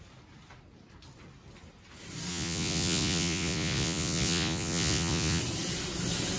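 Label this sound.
shower sprayer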